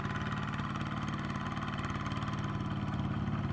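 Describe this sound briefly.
The single-cylinder diesel engine of a Kubota ZT140 two-wheel walking tractor runs steadily under load as it hauls a trailer of rice sheaves through deep mud.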